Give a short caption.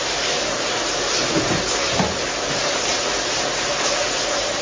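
Plastic food containers, lids and grocery packets being handled on a kitchen counter, with a few sharp knocks as items are set down, over a loud steady hiss.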